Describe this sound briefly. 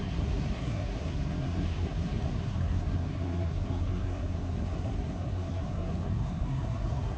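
Freightliner Cascadia semi-truck cruising, heard from inside the cab: a steady engine drone with tyre and road noise.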